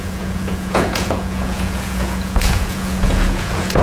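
Wooden picture frames knocking against each other as framed paintings are lifted and leaned against a stack: three short knocks, the loudest near the end.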